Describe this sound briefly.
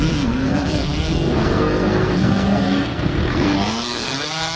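Small dirt bike engine revving up and down, its pitch rising and falling repeatedly as the rider works the throttle over the jumps.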